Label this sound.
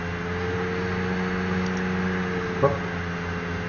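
hum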